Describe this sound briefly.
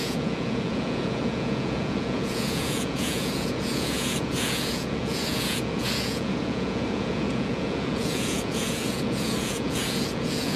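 Primer sprayed onto a model car body in short bursts, a few at a time with pauses between, over the steady rushing of a hobby paint booth's exhaust fan.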